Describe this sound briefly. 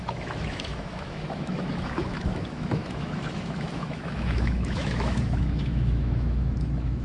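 Double-bladed kayak paddle dipping and splashing through floodwater, stroke after stroke.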